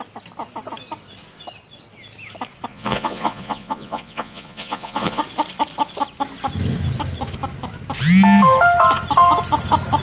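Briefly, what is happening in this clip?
Desi (Indian native) hens clucking and squawking.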